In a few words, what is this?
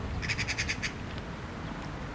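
frog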